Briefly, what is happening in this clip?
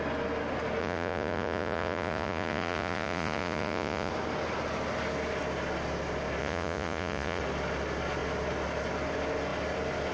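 Interior noise of a truck cab on the move along a dirt road: a steady, loud engine drone under rumbling road noise.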